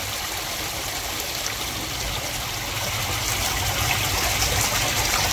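Steady rush of water trickling and splashing in koi pond filtration, growing slightly louder toward the end.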